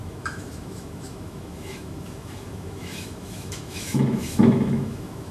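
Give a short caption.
Paintbrush applying wood stain to an unfinished wooden board: faint rubbing brush strokes.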